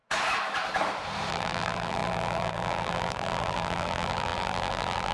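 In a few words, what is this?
motorcycle engine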